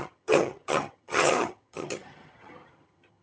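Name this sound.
flour sieve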